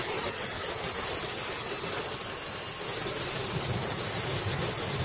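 Model turbine jet engine running in flight, a steady high whine over heavy wind rush, heard from a camera mounted on the airframe. A deeper rumble grows about halfway through.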